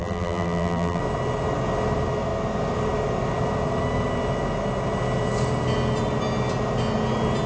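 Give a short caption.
Single-engine light aircraft's piston engine and propeller running steadily, heard from inside the cockpit.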